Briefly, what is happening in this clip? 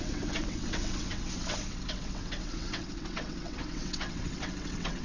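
A boat engine running steadily at an even idle.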